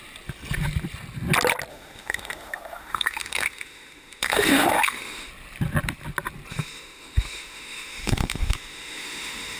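Sea water splashing and sloshing against a hand-held action camera as it dips in and out of the surface, in irregular bursts, the loudest about four and a half seconds in.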